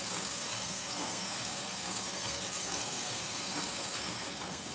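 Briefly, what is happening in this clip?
Toilet paper roll cutting and packing machine running with a steady hiss.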